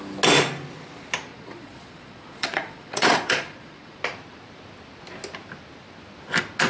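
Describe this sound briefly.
JVC CD-1770 cassette deck's transport.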